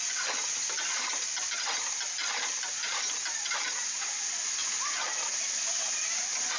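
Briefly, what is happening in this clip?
Steam hissing steadily from a miniature steam locomotive, with a fast irregular crackle mixed in.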